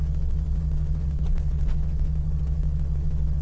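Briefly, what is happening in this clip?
Steady low electrical hum.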